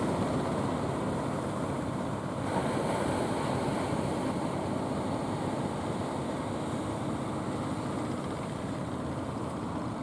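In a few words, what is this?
surf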